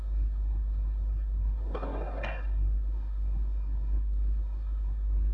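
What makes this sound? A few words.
phone line hum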